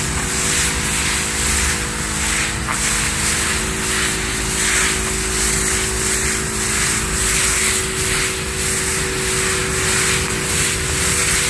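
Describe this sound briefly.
Engine-driven high-pressure sprayer running steadily, its motor hum under the continuous hiss of spray from a hose-fed spray gun.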